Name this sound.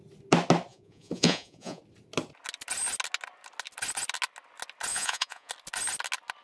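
cordless drill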